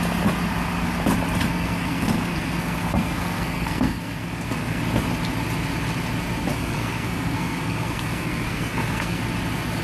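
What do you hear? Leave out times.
Fire engine's motor running steadily.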